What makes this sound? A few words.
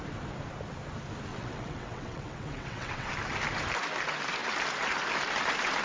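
ship engine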